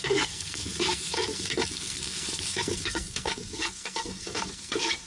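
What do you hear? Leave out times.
Garlic, ginger and onion sizzling as they sauté in a metal pot, while a metal ladle stirs them and scrapes and clinks against the pot.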